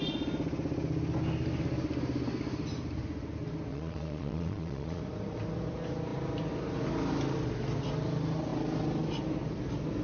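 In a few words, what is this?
motorcycle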